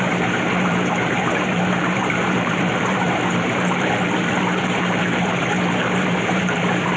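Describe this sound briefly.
Aquarium filter running: water trickling and splashing steadily, over a steady low hum.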